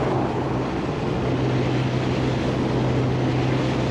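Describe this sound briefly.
Outboard motor running steadily, pushing an inflatable boat across calm water: a constant low engine hum under a hiss of water and wind.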